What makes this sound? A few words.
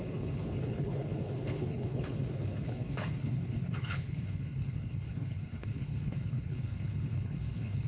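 gas burner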